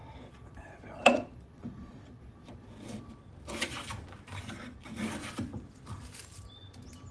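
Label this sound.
hand plane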